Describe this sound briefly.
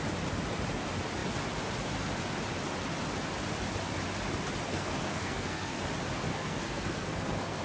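Creek water pouring over a low concrete weir and churning in the pool below: a steady, even rush.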